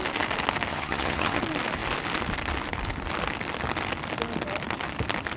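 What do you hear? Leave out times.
Steady rain falling, with many close drop ticks pattering on an umbrella overhead over an even hiss of rain.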